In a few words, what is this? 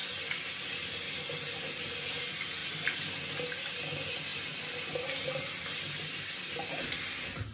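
water tap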